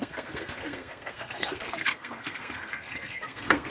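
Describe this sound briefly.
Fancy pigeons cooing over and over, low warbling calls overlapping each other.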